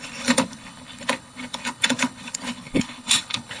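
Light clicks and taps of hands fitting an aluminium M.2 SSD heatsink cover onto a motherboard, with one sharper click a little past three seconds in.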